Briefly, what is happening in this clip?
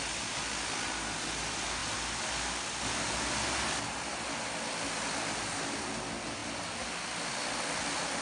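Twin-engine turboprop floatplane, a de Havilland Canada Twin Otter, running steadily on the water, with a faint high whine over the engine noise.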